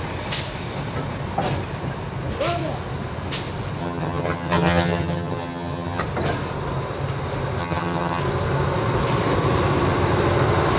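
Small diesel shunting locomotive's engine running as it rolls closer along the track, a steady low throb that grows gradually louder, with sharp knocks and a few short squeaks. It cuts off suddenly near the end.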